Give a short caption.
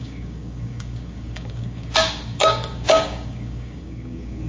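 Thick slime popping as fingers poke into it.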